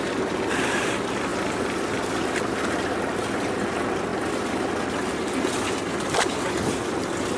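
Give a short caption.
Steady wind and water noise in a harbour.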